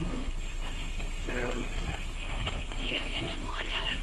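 Inside the cab of a vehicle driving on a rough gravel road: a loud, steady low rumble from the engine and tyres, with indistinct voices talking over it.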